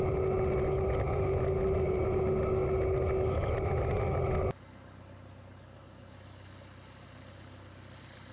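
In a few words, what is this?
swather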